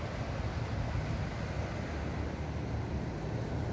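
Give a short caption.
Wind rumbling on the microphone over the steady wash of surf on a beach.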